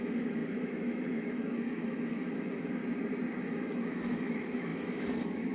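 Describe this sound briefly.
A steady mechanical drone with no speech, even and unchanging in level.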